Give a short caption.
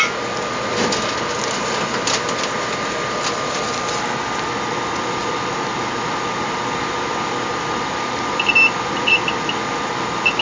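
Steady fan-like hum of electric bench equipment with a constant whine.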